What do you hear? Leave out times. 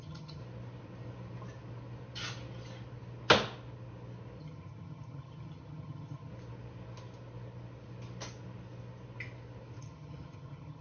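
Sporadic clicks and knocks of a knife and stick on a sink counter while raw beef intestines are handled, over a steady low hum.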